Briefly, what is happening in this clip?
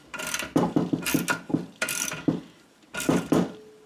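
Socket ratchet clicking in about five short bursts, one for each back-swing, as a bolt is tightened on a scooter exhaust's end silencer.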